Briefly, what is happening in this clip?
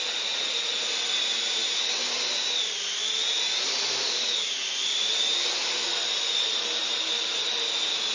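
Parrot AR.Drone quadcopter's electric motors and propellers whining steadily as it flies.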